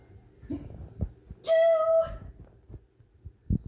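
A woman's wordless, high-pitched vocal exclamation lasting about half a second, near the middle, with soft knocks and shuffling of a body moving on carpet around it.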